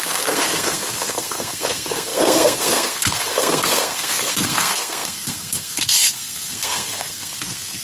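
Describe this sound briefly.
Wood fire crackling in a small tent wood stove, with scattered clicks and stretches of scraping and rustling as a knife is worked on a piece of wood.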